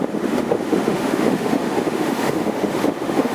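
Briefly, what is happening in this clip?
Baltic Sea waves breaking and washing up over sand: a continuous rush of surf that swells and eases as each wave comes in.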